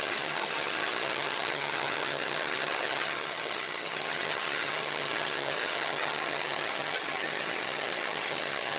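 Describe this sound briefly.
PKP EU07 electric locomotive hauling a long rake of passenger coaches past.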